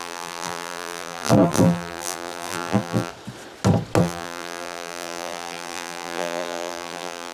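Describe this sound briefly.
Cordless drill driving screws into a metal joist hanger on a wooden beam: a short burst.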